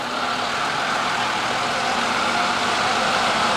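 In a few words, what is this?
road traffic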